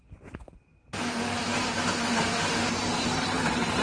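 Kenwood electric blender switched on about a second in, its motor starting suddenly and then running steadily as it blends milk and banana into a milkshake.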